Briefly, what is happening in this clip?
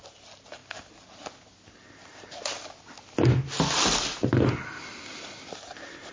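Tissue paper rustling in a cardboard shoebox as a sneaker is pulled out.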